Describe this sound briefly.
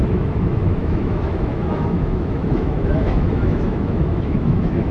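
Passenger train running along the track: a loud, steady rumble of wheels on rails.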